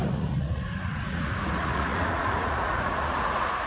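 A car engine running loudly and steadily, with a noisy hiss over a low hum, easing off slightly near the end.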